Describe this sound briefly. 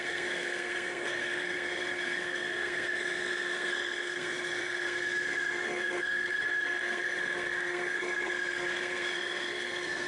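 Bandsaw running and cutting through a 4-inch-wide poplar board, with the dust collection vacuum drawing through the nozzle beside the blade. It is a steady machine hum with a high whine held at an even level.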